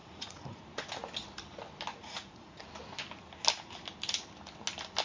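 Scattered light clicks and crinkles of small plastic packaging being handled as a Zuru Mini Brands mini item is unwrapped, with one sharper click about three and a half seconds in.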